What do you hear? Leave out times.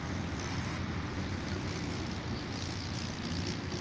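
Steady motor-vehicle traffic noise with a low engine hum running underneath.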